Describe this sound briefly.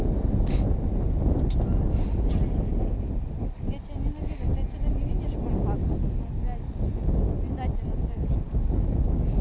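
Wind buffeting a helmet camera's microphone, a steady low rumble.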